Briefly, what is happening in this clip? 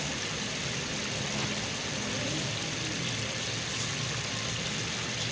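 Tomato stew boiling in a pot over a fire: a steady low hiss of bubbling with no distinct pops, and faint voices in the background.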